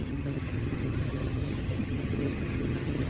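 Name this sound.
freight train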